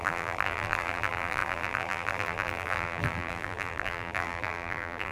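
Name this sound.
table tennis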